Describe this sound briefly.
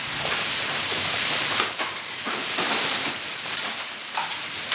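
Hailstorm: hailstones and heavy rain pelting a paved courtyard and walls, a dense, steady clatter of countless small impacts.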